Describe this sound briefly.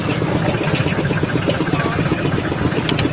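Small motorcycle engine running steadily while riding along, with a fast, even putter that holds the same pace throughout.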